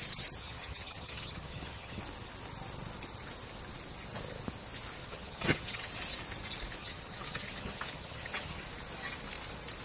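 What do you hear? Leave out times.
Crickets chirping in a steady, high-pitched, continuous trill, with a few sharp clicks or taps on top.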